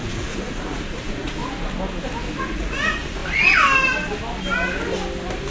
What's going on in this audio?
Shoe Store in Roubaix
A binaural french shoe store ambience. You can hear vendors and customers talking, baby, children, etc.
Recorded with Hooke Verse, binaural bluetooth buds.
Use my files wherever you want and however you want, commercial or not. However, if you want to mention me in your creations, don't hesitate. I will be very happy ! I would also be delighted to hear what you did with my recordings. Thanks !
sneakers, clothing, binaural, shoes, roubaix, selling, store, tennis, shop, shoe, 3d, french, sport